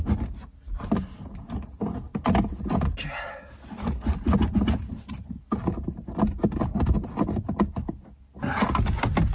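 Plastic lower dashboard trim of a BMW E36 being worked loose and handled under the steering column: an irregular run of clicks, knocks and rattles, with one sharp click about two and a half seconds in.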